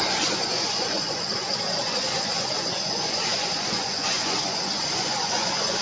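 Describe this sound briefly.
Insects in the trees shrilling steadily.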